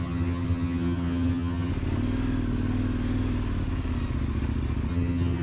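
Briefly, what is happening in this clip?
KTM 1090's V-twin engine running steadily as the motorcycle is ridden, its pitch rising and falling a little.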